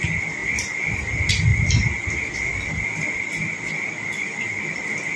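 Crickets trilling steadily at one high pitch, with scattered soft clicks and scrapes of fingers mixing rice on steel plates.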